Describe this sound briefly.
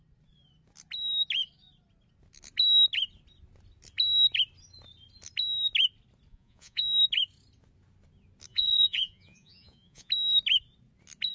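Caged prenjak (a tailorbird) calling over and over.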